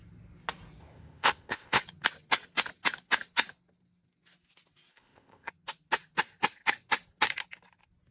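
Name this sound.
hammer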